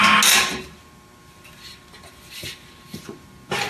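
A short, loud clatter from the Turbobend CNC sheet-metal folder and the sheet being folded, dying away within the first second. A few faint clicks and knocks follow, with a sharper knock near the end, as the bent strip is handled.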